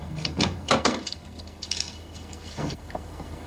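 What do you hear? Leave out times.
Film splicer on an editing table clicking and clunking as film is cut and joined.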